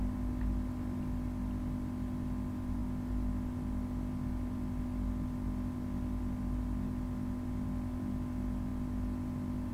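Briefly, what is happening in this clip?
Steady background hum with a low rumble and faint hiss, unchanging throughout: the recording microphone's room tone, with no other sound.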